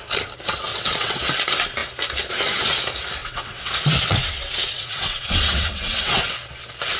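A metallic foil mailer bag being opened and white tissue packing paper pulled out of it: irregular crinkling and rustling of plastic and paper, with a sharp knock about three and a half seconds in.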